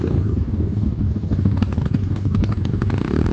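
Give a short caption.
Enduro dirt bike engine running and revving up and down, with clattering knocks scattered through.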